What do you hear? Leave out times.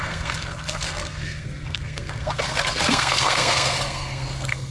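Water splashing and dripping as a Port Jackson shark is landed in a net beside a small boat.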